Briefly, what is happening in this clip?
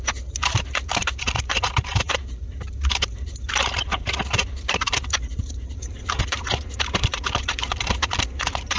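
Commodore 64 plastic keycaps being pulled off the keyboard and dropped into a plastic tub: a long run of small, irregular clicks and rattles with short pauses.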